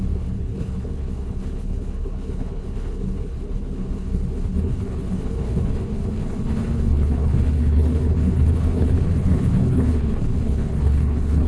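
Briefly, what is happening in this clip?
Caterpillar C13 ACERT diesel engine of a 2009 NABI 416.15 transit bus, heard from inside at the back of the bus: a steady low drone.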